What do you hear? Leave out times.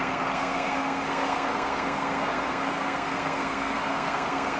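Diesel engine of a road-rail excavator idling with a steady, unchanging hum.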